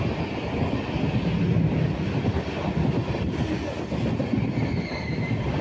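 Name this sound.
passing train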